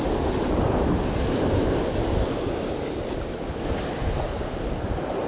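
Ocean surf washing and breaking over a rocky shoreline, with wind buffeting the microphone; a steady, even rush of noise.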